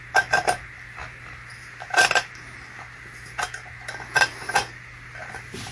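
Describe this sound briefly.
Metal snips cutting the rim of a hand-raised thin copper cup.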